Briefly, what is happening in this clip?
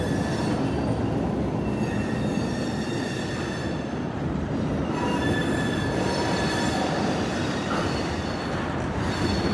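EMD NW2 switcher's V12 567 diesel engine running as it approaches and passes.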